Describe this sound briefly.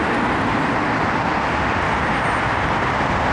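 Freeway traffic on the multi-lane roadway below, a loud, steady rush of tyre and engine noise with no break.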